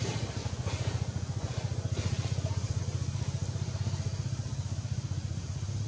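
An engine idling steadily: a loud, low thrum with a fast, even pulse.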